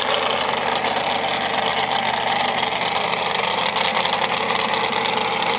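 Pull truck's engine running steadily at a slow idle through its open upright exhaust stacks.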